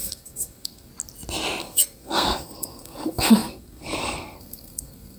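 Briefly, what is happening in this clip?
Close-miked eating.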